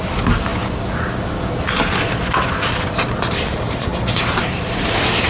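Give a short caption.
Paperback coloring book's pages being turned by hand: faint papery swishes.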